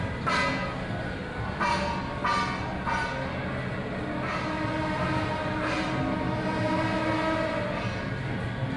Zhongzheng District, Taipei - temple festivals
Traditional temple festivals, Through a variety of traditional performing teams, Binaural recordings, Zoom H6+ Soundman OKM II
Taipei City, Taiwan